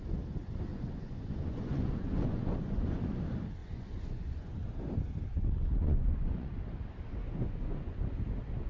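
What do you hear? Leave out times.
Strong, gusty wind buffeting the phone's microphone in a hurricane squall, with heavy surf breaking on the shore underneath.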